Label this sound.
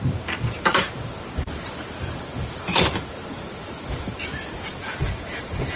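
desk items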